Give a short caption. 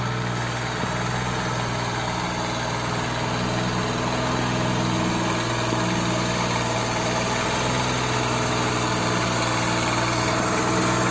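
Farm tractor's diesel engine running steadily under load as it tows a trailer loaded with logs over rough dirt.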